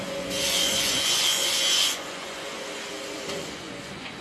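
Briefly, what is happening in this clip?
Electric bench grinder running with a steady hum while a steel butcher's knife is ground against the wheel in two passes, each a loud harsh hiss.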